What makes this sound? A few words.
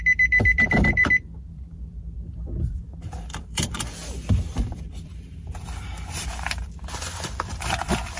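car chime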